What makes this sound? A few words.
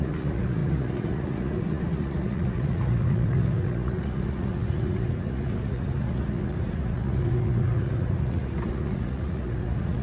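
mechanical hum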